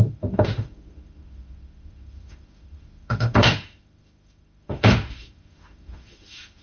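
Light knocks and clacks of crafting tools being handled on a desk as a roll of double-sided tape and scissors are picked up and set down: a couple of soft knocks near the start, then two sharp clacks about three and a half and four and a half seconds in, the first the loudest.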